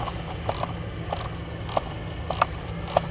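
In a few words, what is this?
airsoft gun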